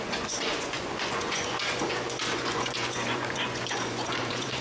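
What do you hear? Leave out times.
A Walker hound moving about on a hardwood floor, its claws clicking and tapping irregularly, over a steady low hum.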